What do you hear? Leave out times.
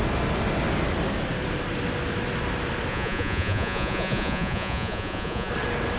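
Air rushing past an RC model airplane's onboard camera in flight, with the model's motor droning underneath and shifting pitch a few times as the throttle changes.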